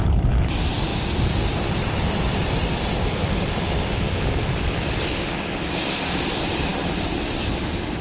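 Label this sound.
aircraft engine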